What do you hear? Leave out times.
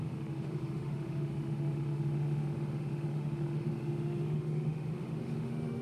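Airbus A320-200's jet engines heard inside the cabin over the wing as the airliner taxis: a loud, steady jet drone whose engine tones climb slowly.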